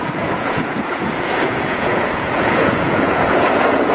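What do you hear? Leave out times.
A formation of Aermacchi MB-339 jet trainers flying past.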